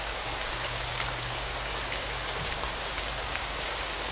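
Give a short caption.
Falling water splashing in a steady, even hiss, with small drop ticks scattered through it.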